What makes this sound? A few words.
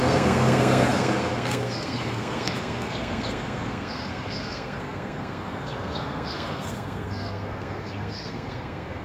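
human voice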